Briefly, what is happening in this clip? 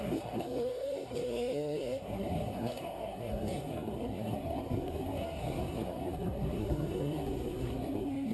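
Dirt bike engine heard from on board while riding a motocross track, its revs climbing and dropping over and over with the throttle.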